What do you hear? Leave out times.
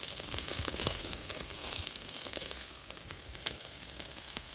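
Food frying in hot fat, a steady sizzle with scattered crackles.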